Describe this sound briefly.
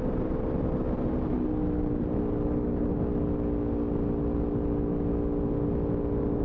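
A 2016 Aprilia RSV4 RF's V4 engine running through an SC-Project CRT full exhaust at steady cruising throttle, with its note creeping slowly higher.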